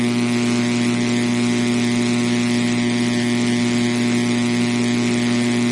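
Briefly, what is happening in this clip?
Steady electrical mains hum with a buzz of several even tones and a hiss over it.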